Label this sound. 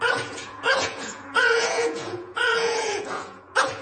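dog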